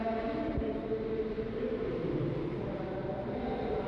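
Steady low hum of a diesel coach idling at the platform, with held tones over a rumble. A single low thump comes about a second in.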